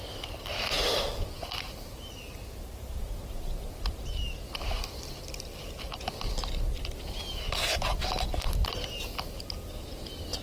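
Handling noise from a spinning rod and reel being fished, over a low wind rumble on the microphone: a soft rustle about a second in, a few sharp clicks, two of them close together in the second half, and several short, faint high chirps.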